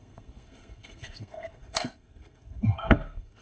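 Plastic engine cover of a Toyota FJ Cruiser being pulled off and handled: faint rubbing and scraping, with a sharp click about one and a half seconds in and a knock near the end.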